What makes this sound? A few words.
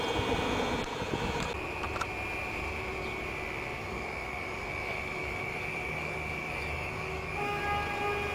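electric railcar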